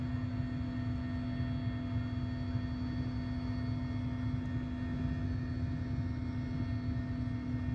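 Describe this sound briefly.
Cabin noise of a Mil Mi-17 helicopter in steady cruise: the twin turboshaft engines, main rotor and gearbox run as a loud, unchanging drone. A strong steady hum and several fainter high whining tones sit over a deep rumble.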